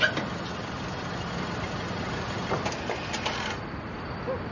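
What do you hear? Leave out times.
Range Rover Evoque running at low speed as it pulls up and stops, a steady low engine and tyre noise with a few light clicks.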